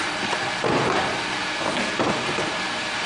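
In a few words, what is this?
box sealing machine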